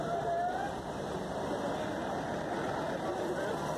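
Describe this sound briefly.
Busy city street noise: a crowd chattering and talking over passing traffic, with a few short vehicle-horn toots.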